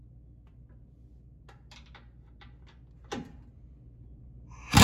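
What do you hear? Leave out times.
Impact wrench on a long socket extension running the sway bar bracket bolts.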